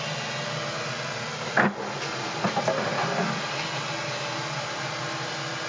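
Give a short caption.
Hitachi compact excavator's diesel engine running steadily as it digs.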